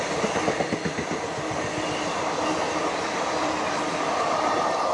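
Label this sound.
passenger train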